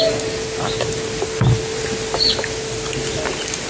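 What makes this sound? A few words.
knock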